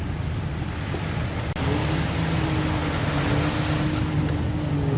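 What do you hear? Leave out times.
Steady rush of surf and wind.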